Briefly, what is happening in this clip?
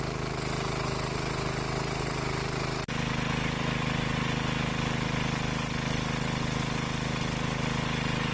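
Small engine-driven water pump running steadily as it pumps water out of a lake, with a steady engine drone.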